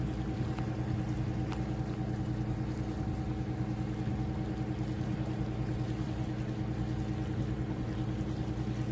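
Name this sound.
boat engine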